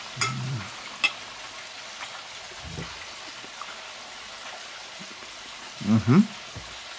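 Deep fryer with a breaded bacon cordon bleu in the hot oil, bubbling and sizzling steadily. Short voiced murmurs from a man break in about half a second in and again near the end.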